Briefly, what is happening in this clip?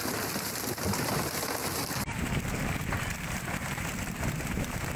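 Wind and water noise on a fishing boat at sea, a dense, steady patter like rain.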